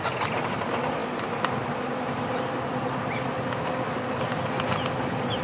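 Outdoor bush ambience: a steady low drone with many short, high chirps and clicks scattered through it.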